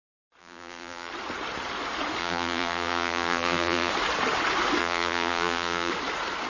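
Steady running water, like a stream or garden water feature, fading in from silence about half a second in.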